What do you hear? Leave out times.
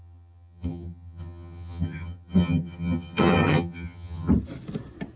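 Long aluminum mounting plates being shifted and set down on a fiberglass engine bed: a series of light knocks and scrapes of metal on fiberglass.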